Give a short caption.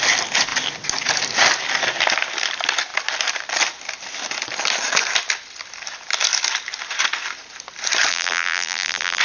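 Hot Wheels 5-pack packaging being crinkled and torn open by hand, in irregular rustling bursts with sharp clicks.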